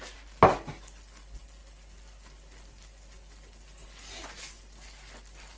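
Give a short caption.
Butter-based buffalo sauce bubbling and sizzling gently in a small saucepan on a gas hob turned down low.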